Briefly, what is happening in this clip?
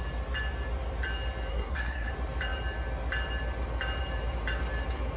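Union Pacific diesel locomotives pulling an intermodal train close by as it gets moving.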